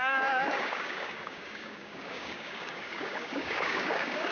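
Soft, steady wash of small waves on a lagoon beach, mixed with a light breeze, swelling a little near the end.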